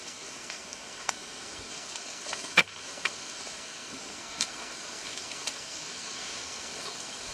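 Knife and fork cutting steak on a wooden board: a series of sharp clicks and taps of the cutlery against the wood, the loudest about two and a half seconds in, over a steady outdoor hiss like wind in leaves.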